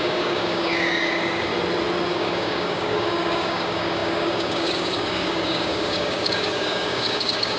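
Machinery running steadily, with a low hum, some higher squealing tones and light clicking in the second half.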